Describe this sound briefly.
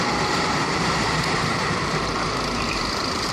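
Onboard sound of a rental go-kart's Honda 270 cc four-stroke engine running hard during a race, its pitch rising and falling with the throttle through the corners.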